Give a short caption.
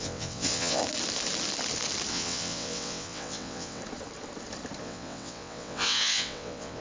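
Footsteps in snow as someone walks, with soft thumps and crunches.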